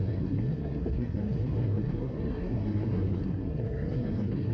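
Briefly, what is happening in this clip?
Freight train of empty ethanol tank cars rolling past, its wheels clicking over the rail joints in a steady repeating rhythm.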